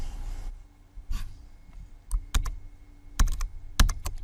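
Computer keyboard key presses and mouse clicks: about eight short, sharp clicks scattered through, some in quick pairs.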